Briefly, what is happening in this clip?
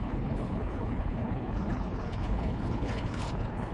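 Steady low hum and rush of an idling car heard from inside its cabin, engine and fan running, with a few faint light clicks.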